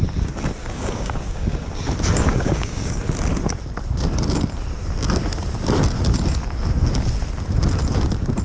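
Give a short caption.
Wind rushing over the camera microphone of a skier descending through off-piste powder, with the skis sliding and scraping through the snow.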